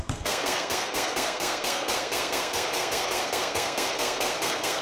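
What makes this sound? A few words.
rifle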